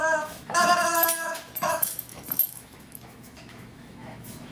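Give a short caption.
German Shepherd dog whining.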